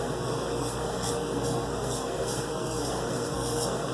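An 1830s George & Sons 7/8 straight razor scraping through lathered stubble under the jaw in several short, faint, scratchy strokes: the audible feedback of the blade cutting whiskers. A steady electrical hum runs underneath.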